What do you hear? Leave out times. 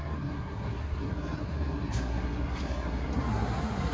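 Fire apparatus diesel engines rumbling heavily as the trucks pull past.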